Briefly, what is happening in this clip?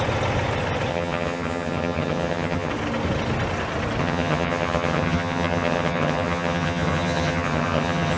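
A 2005 Kenworth T600 semi truck's Cummins ISX 14.9 L inline-six turbo diesel engine running steadily.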